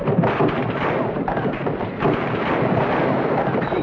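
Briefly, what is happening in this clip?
A mule bucking and kicking loose, with repeated wooden crashes and thuds and indistinct shouting voices.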